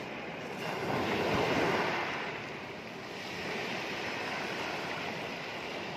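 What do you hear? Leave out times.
Sea waves breaking and washing up a pebble beach.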